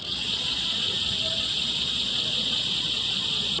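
Rear hub of an Aceoffix trifold folding bike with external three-speed gearing, its freewheel ratchet buzzing as the wheel spins freely. The buzz is a fast, even ticking that holds steady and cuts off suddenly near the end.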